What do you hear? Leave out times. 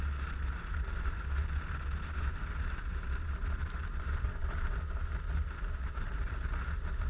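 Steady riding noise from a Suzuki Burgman 650 maxi-scooter at speed: wind buffeting the microphone as a loud low rumble over the scooter's running engine and tyres.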